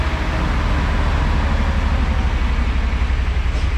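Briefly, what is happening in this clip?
BMW E39 M5's 4.9-litre S62 V8 starting.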